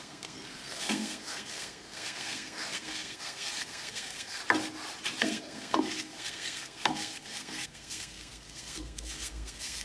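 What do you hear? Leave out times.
A cloth rubbing over a turned silverberry-wood goblet as tung oil is wiped on, with scattered light wooden taps and clicks.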